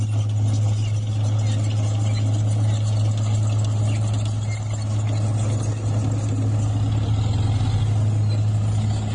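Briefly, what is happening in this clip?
Loaded light-duty dump truck's engine running with a steady low hum as the truck crawls slowly through mud.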